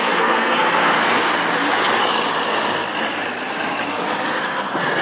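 Steady rush of wind and tyre noise from a dual-motor Varla Pegasus electric scooter ridden along a concrete sidewalk, with a single short click near the end.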